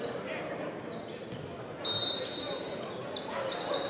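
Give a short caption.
Basketball game sounds in a large echoing gym: a ball bouncing on the hardwood court with scattered sharp knocks and squeaks over a background of players' and spectators' voices.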